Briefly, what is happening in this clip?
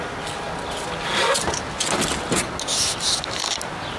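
A cat eating dry kibble from a plastic tub.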